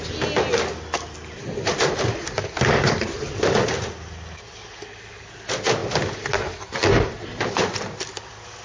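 Skateboard riding a wooden quarter pipe and the flat ground: wheels rolling, with a run of sharp knocks and clatters about a second apart as the board hits the ramp and the ground.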